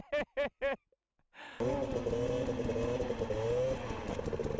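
A quick string of short rising-and-falling pulses, about four a second, for the first second, a brief drop-out, then a dirt bike engine running steadily with slight rises and falls in revs from about two seconds in.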